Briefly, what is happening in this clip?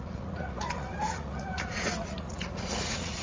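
Egg noodles being slurped and chewed close to the microphone.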